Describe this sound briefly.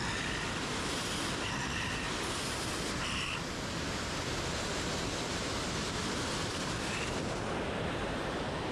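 Steady rushing of a waterfall pouring down a rocky stream.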